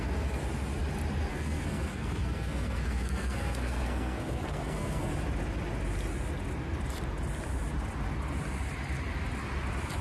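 Steady low rumble of distant road traffic with a few faint clicks.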